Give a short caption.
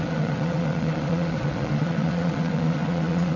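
Wooden spatula stir-frying rice in a wok over a steady sizzle and a steady low hum.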